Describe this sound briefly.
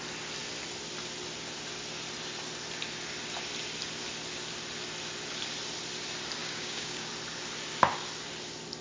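Coca-Cola poured in a steady stream from a plastic bottle onto a ham in a plastic tub, the soda fizzing as it lands.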